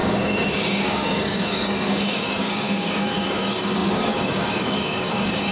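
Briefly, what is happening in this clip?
Mini table saw running steadily while a hardwood stile is fed along the fence, cutting a groove in its edge.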